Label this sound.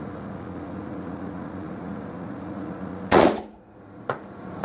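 pistol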